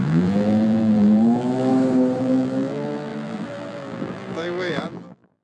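Pagani Zonda RS's Mercedes-AMG V12 running at idle, then revved: its pitch climbs about a third of half a second in and holds with small wavers. The revs fall back about three and a half seconds in, blip once more near the end, and the sound cuts off suddenly.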